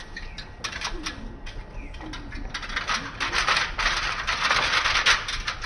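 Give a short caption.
Irregular sharp clicks, taps and short rasping scrapes of hand work on a metal station name sign as it is loosened.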